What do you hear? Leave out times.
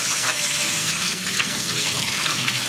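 Kitchen faucet running into a stainless steel bowl of crab shells, rinsing the salty seasoning off them.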